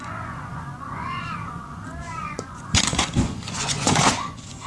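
A series of short, high, rising-and-falling vocal calls, like meowing, followed by two loud clattering knocks about three and four seconds in.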